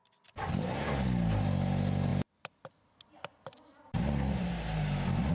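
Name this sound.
car engine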